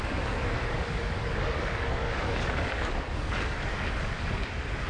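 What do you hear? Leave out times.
Wind buffeting the microphone of a camera on a mountain bike riding a dry dirt trail, mixed with the steady low rumble of the tyres rolling over the ground.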